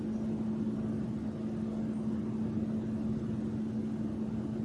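Steady background hum: one constant low tone over a faint even hiss, with no distinct events.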